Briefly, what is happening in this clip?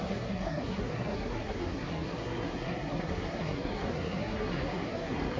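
Inside a Tokyu 8500 series electric train running through a subway tunnel.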